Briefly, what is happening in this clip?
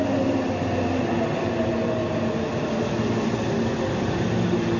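Meitetsu 2000 series and 9500 series electric train pulling into the station, its inverter-driven traction motors whining in several tones that slowly fall in pitch as it brakes, over a steady rumble of the cars rolling by.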